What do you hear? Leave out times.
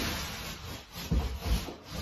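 Extra-wide paint roller on an extension pole rolling paint onto a wall.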